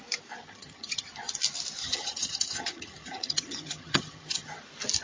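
Foil booster pack of trading cards crinkling and crackling as it is handled and torn open, with one sharp crackle a little before four seconds in.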